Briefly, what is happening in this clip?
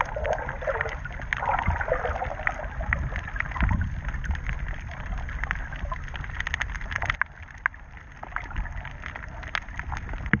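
Underwater water noise: steady rushing and gurgling water with a low rumble and small crackles.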